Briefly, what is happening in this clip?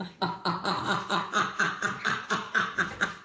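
Women laughing hard.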